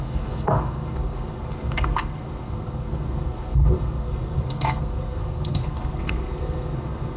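Computer mouse clicks and keyboard key presses: short sharp clicks, several in quick pairs, with a louder knock about half a second in and a dull thump about three and a half seconds in.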